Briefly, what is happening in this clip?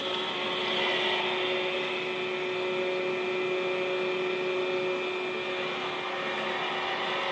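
iRobot Roomba i3 robot vacuum running, heard up close from on top of it: a steady motor hum with a whine and brush-and-wheel hiss. A few light knocks.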